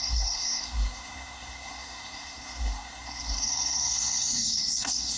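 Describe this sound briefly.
A machete blade chopping into a wooden stick held upright.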